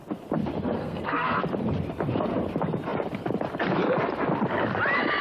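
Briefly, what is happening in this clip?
Horse whinnying several times.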